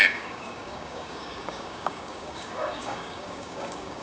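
Red-breasted toucan giving a short, harsh call once at the start and again near the end.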